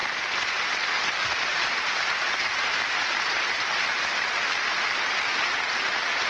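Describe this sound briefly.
A large crowd applauding steadily, with thick, unbroken clapping.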